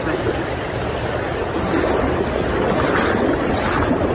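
Steady rushing noise of flowing river water, mixed with wind buffeting the phone microphone.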